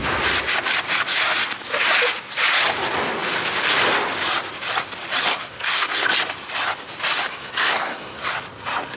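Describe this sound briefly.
Cloth rag rubbed quickly back and forth over the sooty combustion chamber face of a BMW M57 diesel cylinder head, wiping the carbon off the valves.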